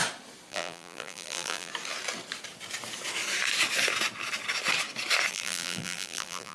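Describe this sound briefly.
Kraft paper being folded and creased by hand.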